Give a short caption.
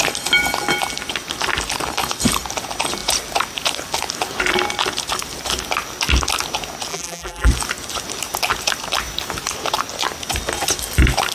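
A dog eating kibble and food pieces from a ceramic plate close to the microphone: irregular crunching, chewing and licking clicks, a few much louder than the rest.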